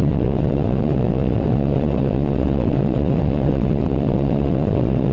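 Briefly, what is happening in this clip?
Steady, loud rumble of wind and road noise from a car driving at speed, picked up by an exposed camera microphone mounted low on the outside of the vehicle.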